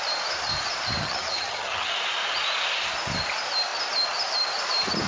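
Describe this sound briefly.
Small mountain stream trickling and babbling over rocks, a steady rush of water, while a small songbird repeats a quick, high trilling phrase several times.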